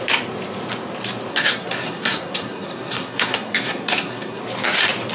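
A deck of tarot cards being shuffled by hand, overhand from one hand into the other: a quick, uneven run of short card slaps and flutters, about three or four a second.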